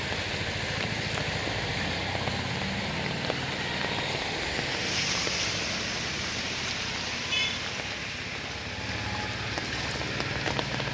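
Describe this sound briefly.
Motor vehicles driving through floodwater on a flooded street.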